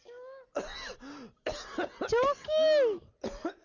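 A person coughing and clearing the throat several times into a microphone, mixed with drawn-out vocal sounds that slide up and down in pitch.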